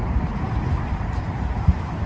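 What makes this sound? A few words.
golf putter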